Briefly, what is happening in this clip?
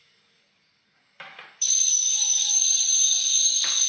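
Stainless steel stovetop kettle whistling at the boil: a loud, steady, high whistle over a hiss of steam.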